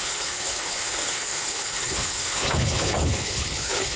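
Small narrow-gauge steam locomotive hissing steam steadily, then starting to move off, with a couple of loud exhaust chuffs about two and a half seconds in and steam blowing from its cylinder drain cocks.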